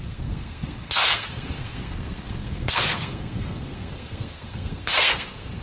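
Three shotgun shots at a flock of ducks, about two seconds apart, over a steady low wind rumble on the microphone.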